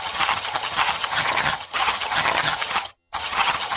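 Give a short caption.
Wet squelching and splashing of mud and shallow muddy water as eel-like fish wriggle through it: a dense, crackly run of small wet clicks. It comes in three stretches that cut off abruptly.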